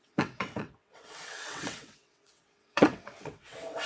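Low-angle hand plane taking fine shavings off a thin strip of hoop pine, two strokes. Each starts with a few sharp knocks of the plane on the wood, followed by a soft hiss of the blade cutting.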